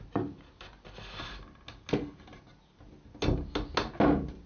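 A wooden rail being fitted into a stopped sliding dovetail socket by hand: a string of sharp wood-on-wood knocks and a short rubbing slide. The knocks bunch together near the end, and the loudest comes about four seconds in.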